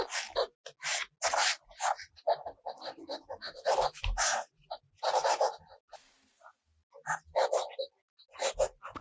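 Fountain pen nib scratching faintly on steno-pad paper while cursive is written: a string of short, irregular pen strokes, with a pause of about a second just past the middle as the pen lifts.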